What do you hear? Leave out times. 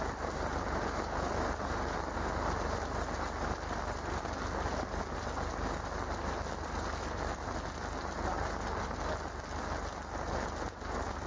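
Steady tropical rain falling and splashing on surfaces, an even hiss that keeps up throughout.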